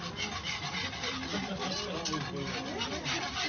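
Wire whisk scraping and rubbing around a cast iron skillet, stirring bubbling caramel in quick irregular strokes.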